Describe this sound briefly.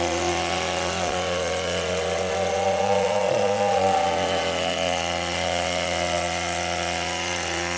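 Large petrol chainsaw running at high speed while its bar saws through a thick log, the engine note sagging and wavering under the load for a while.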